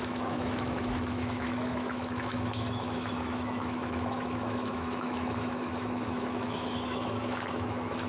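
Curry gravy simmering in an aluminium kadai, with soft liquid sloshing and a few light clicks as fried omelettes are slid into it one by one. A steady low hum runs underneath.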